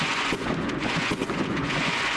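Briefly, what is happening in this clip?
Aerial fireworks going off in a dense, continuous barrage of bangs and crackling.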